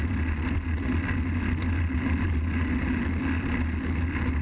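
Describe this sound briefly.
Steady rumble of wind buffeting and tyre noise on asphalt, picked up by a camera mounted on a moving road bike.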